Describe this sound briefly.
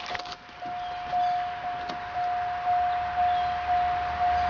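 A car's warning chime sounds steadily with the key in the ignition, among the clicks of keys and handling.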